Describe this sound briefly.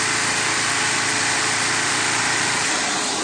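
LEGO inline-six vacuum engine running fast on suction: a loud, steady rush and plastic clatter of six pistons and valves.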